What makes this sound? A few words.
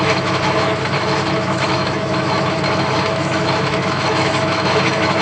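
lathe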